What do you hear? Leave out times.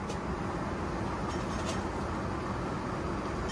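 Steady in-flight cabin noise of an Airbus A380, an even rush of air and engine noise.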